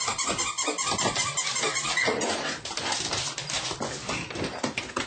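Belgian Malinois puppy mouthing and batting an empty plastic bottle on a hard floor: continuous crackling and crinkling of thin plastic with small clattering knocks.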